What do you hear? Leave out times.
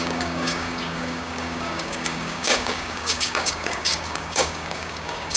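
Tennis ball struck by a racket.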